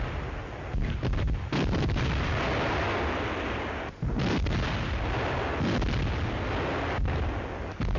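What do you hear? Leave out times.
Artillery guns firing and shells exploding, one heavy blast after another, each trailing off into the next.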